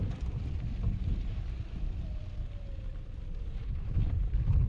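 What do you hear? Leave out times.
Wind buffeting the microphone of a camera on a moving bicycle, a fluctuating low rumble, with a few light clicks and rattles from the bike.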